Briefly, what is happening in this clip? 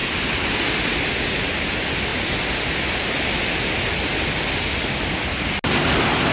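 The Rhine Falls rushing: a steady, even noise of churning white water.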